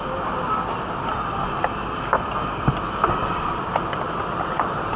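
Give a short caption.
A few light clicks and taps at irregular intervals as fabric and parts of a portable sewing machine are handled, over a faint steady hum; the machine is not stitching.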